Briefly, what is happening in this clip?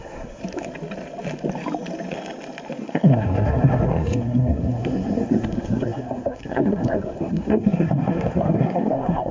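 Muffled underwater gurgling and bubbling of a diver's air bubbles, heard through a camera's waterproof housing.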